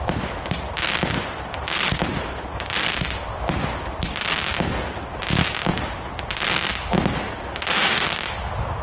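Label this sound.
firework cake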